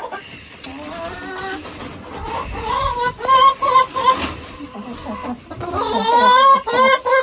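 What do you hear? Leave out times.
Chickens clucking and calling.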